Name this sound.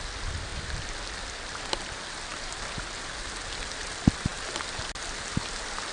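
rain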